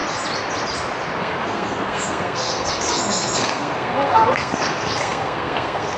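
Forest ambience: small birds chirping in short, high calls over a steady background hiss, with a brief louder rising sound about four seconds in.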